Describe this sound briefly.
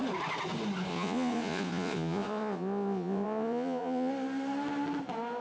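Citroën C2 S1600 rally car's naturally aspirated 1.6-litre four-cylinder engine at high revs.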